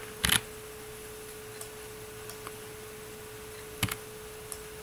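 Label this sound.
computer clicks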